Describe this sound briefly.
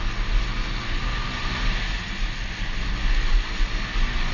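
Dirt bike engine running hard along a trail, with wind rumbling on the helmet microphone.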